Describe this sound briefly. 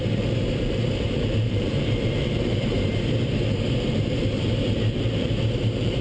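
Steady rush of airflow around a Schempp-Hirth Mini Nimbus sailplane's cockpit in a descending landing approach, with its dive brakes fully extended.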